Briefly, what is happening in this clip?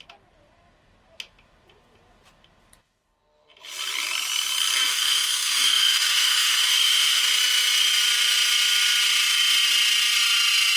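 A few light clicks and taps.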